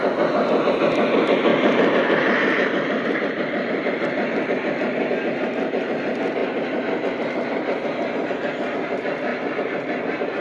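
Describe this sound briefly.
Lionel O gauge model trains rolling on three-rail track.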